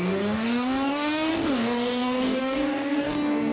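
Race car accelerating hard down a drag strip: its engine note climbs steadily, drops sharply at an upshift a little over a second in, then climbs again more slowly.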